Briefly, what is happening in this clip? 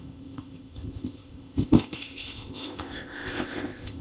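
Hands handling a stuffed crocheted yarn toy on a tabletop: faint rubbing of yarn against the table with several short soft taps.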